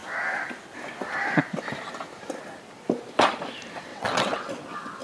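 Crows cawing repeatedly, each call about half a second long. Two sharp knocks about midway and again a second later, the first the loudest sound.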